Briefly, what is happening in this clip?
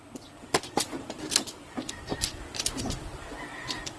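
Plastic mahjong tiles clicking against each other and the table as they are drawn from the wall and set down, in irregular single clicks over a steady low hum.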